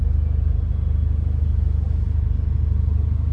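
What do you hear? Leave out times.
Steady low rumble with a constant low hum, heard inside a car's cabin.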